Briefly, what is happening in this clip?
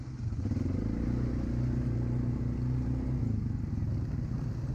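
A vehicle's engine running on the move, its pitch rising and falling again and again with the revs, over a steady low rumble.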